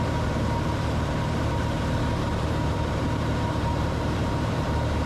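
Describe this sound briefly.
Cessna 182's piston engine and propeller running steadily in flight, heard inside the cockpit: a low, even drone with a thin steady tone above it.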